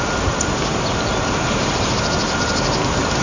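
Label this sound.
bird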